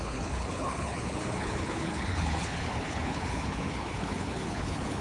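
Steady city street traffic noise: a continuous low rumble of passing cars.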